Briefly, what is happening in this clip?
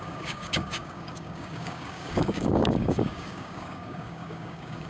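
Steady low hum of a small boat's engine running under wind and water noise on an open boat. Scattered clicks and knocks come from the rod and spinning reel while a fish is played on a jigging rod.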